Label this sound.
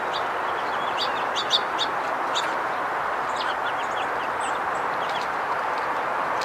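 songbird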